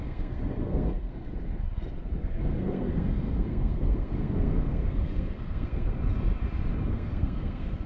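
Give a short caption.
Case IH Magnum 400 tractor's six-cylinder diesel engine running steadily under load, pulling a no-till air drill through corn stubble.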